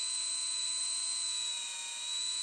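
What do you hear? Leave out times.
Electric drill motor driving a homemade wood lathe, running with a steady high-pitched whine.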